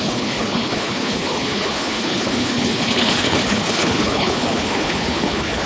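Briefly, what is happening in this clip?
Lionel O gauge Southern Crescent Limited train running past on three-rail tubular track.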